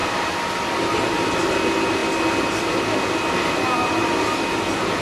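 Kintetsu 1230 series electric train with Hitachi GTO inverter drive, running: rail and wheel rumble with steady electrical tones from the traction equipment, and a lower tone joining about half a second in.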